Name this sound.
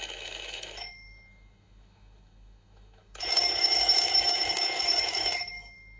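alarm clock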